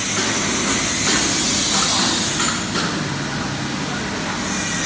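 Steady hum and hiss of a fiber laser cutting machine running in its workshop, the high hiss easing for a couple of seconds in the middle.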